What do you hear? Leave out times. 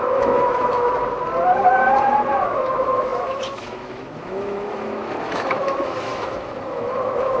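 Hyundai Santa Fe's engine, heard from inside the cabin, being driven hard: the revs climb and drop again and again as the car accelerates and slows. A few sharp knocks cut through it.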